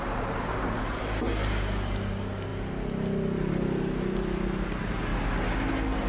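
Motor vehicle engine hum, steady at first and rising in pitch and loudness a little past two and a half seconds in, with a single short knock about one and a half seconds in.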